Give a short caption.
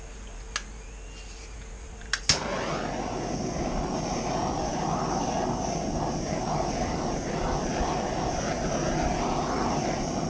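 A few faint clicks over a low steady hum.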